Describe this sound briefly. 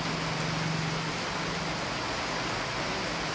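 Heavy rain falling steadily, an even hiss.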